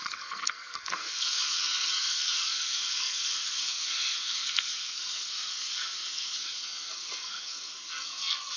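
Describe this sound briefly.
Jet boat running through river rapids: a steady rush of engine, churning water and wind.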